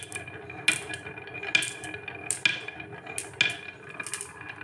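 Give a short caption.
Glass marbles rolling one after another along a carved wooden wavy marble track.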